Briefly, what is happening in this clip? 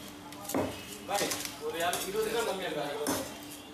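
Large knife cutting a whole Asian sea bass on a steel table.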